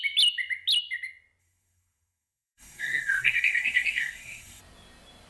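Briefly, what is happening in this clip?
Orange-headed thrush singing.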